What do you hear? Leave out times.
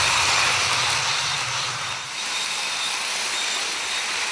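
Recorded full-size train noise played through a home cinema speaker system while model trains run, swelling and fading in waves.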